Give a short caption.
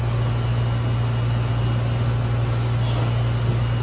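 Steady low mechanical hum throughout.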